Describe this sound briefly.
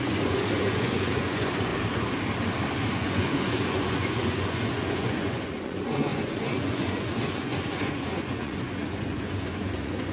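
Model freight train, an SBB Be 6/8 Krokodil model locomotive hauling a long rake of open wagons, running along the track: a steady rolling rumble of wheels on rails.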